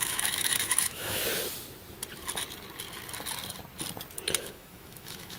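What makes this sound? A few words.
toy train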